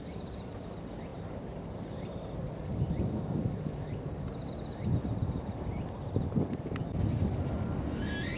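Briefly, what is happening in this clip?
Tsukutsukuboushi cicada (Meimuna opalifera) singing.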